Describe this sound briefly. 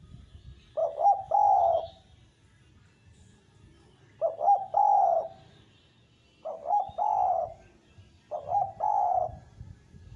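Spotted dove (derkuku) cooing over and over.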